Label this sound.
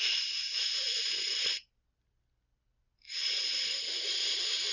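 cat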